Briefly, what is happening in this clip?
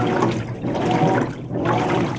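Hotpoint HTW240ASKWS top-load washer agitating.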